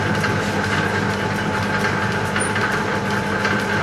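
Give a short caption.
Homemade metal lathe running at a steady speed, its motor and belt drive giving a steady hum with a higher whine.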